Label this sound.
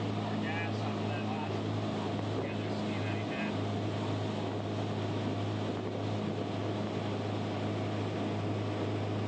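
motorboat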